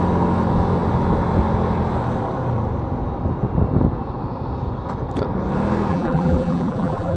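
Motorcycle engine running at a steady cruise, with wind rushing over the helmet-mounted microphone. The engine note falls away near the end as the bike slows.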